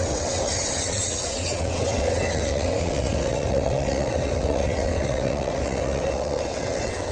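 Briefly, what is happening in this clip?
Double-stack container freight train's well cars rolling past at close range: a steady, continuous noise of steel wheels running on the rails.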